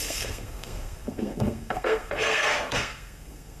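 Packaging being handled: a brief rubbing swish at the start, a louder rub of the box surface about two and a half seconds in, and a single sharp click just before three seconds.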